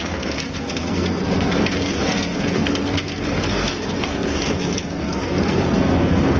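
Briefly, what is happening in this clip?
Liebherr 954 high-reach demolition excavator working: its diesel engine and hydraulics run with a steady hum under continuous crunching, cracking and falling of concrete and masonry as the building is torn down, with a few sharper cracks.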